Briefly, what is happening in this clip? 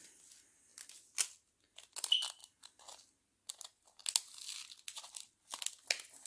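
Irregular crinkling of small plastic craft packets being handled, with light clicks and short rustles and a few brief pauses.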